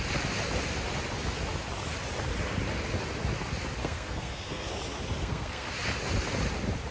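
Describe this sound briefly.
Ocean surf washing onto the beach, with wind buffeting the microphone in a low rumble.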